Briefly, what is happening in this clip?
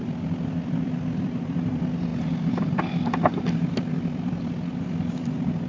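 Steady low machine hum.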